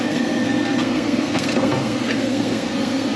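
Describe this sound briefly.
Steady low engine hum, like a small engine idling, with a few faint ticks.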